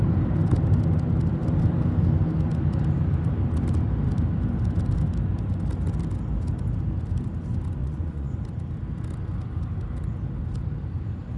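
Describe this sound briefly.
City bus running, heard from inside the cabin.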